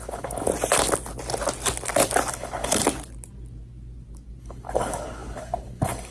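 Packaging being crinkled and torn open by hand, in irregular bursts with a few sharp crackles. It pauses for about a second and a half past the middle, then the rustling starts again near the end.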